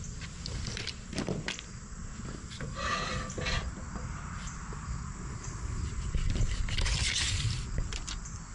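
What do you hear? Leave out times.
Scattered light clicks and knocks.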